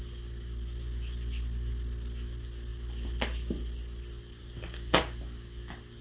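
A few light taps and knocks from a cat playing with a toy, the sharpest about five seconds in, over a steady low room hum.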